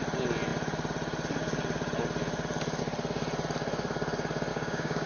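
Chevy Blazer's engine idling steadily with a rapid, even pulse, heard close beside the driver's door.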